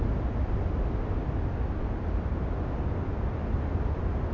台東縣台東市 - The beach at night
Sitting on the beach, The sound of the waves at night, Zoom H6 M/S